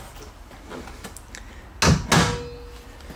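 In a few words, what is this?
car bonnet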